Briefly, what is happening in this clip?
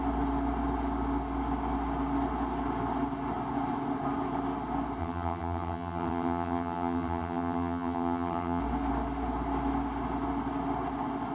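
Steady mechanical hum with a low rumble and a faint high whine, unchanging throughout.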